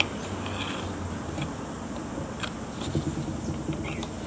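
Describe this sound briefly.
Scattered light metallic clicks and scrapes from a hand file and a pocket knife's steel scale being worked on a wooden board.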